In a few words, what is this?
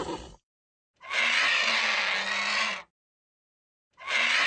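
vulture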